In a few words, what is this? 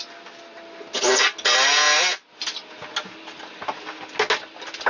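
cordless drill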